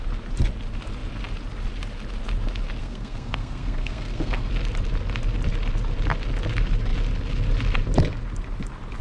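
Mountain bike riding along a dirt trail: tyres crackling over gravel and twigs with scattered clicks and rattles, over a steady low wind rumble on the microphone. A sharper knock comes about eight seconds in.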